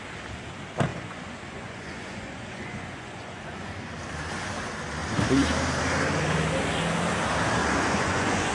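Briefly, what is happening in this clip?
SUVs driving past close by.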